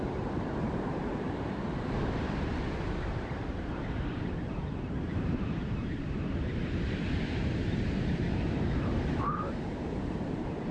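Ocean surf breaking offshore and washing up the sand, a steady rushing that swells and eases with the waves.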